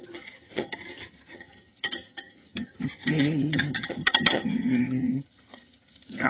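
Metal spatula clicking and scraping against a ceramic bowl as a slice of bread is turned in egg batter, over the faint sizzle of butter in a frying pan. About halfway through, a low, wavering hum from a man's voice runs for about two seconds.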